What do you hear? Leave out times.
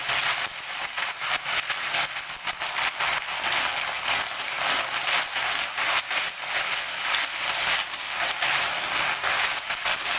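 Onions, bay leaves and dried chillies sizzling in hot mustard oil in a steel kadai.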